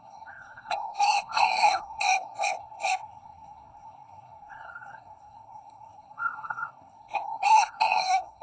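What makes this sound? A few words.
spotted dove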